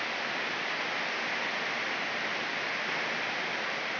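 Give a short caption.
Heavy rain pouring down steadily: an even hiss that holds at one level without a break.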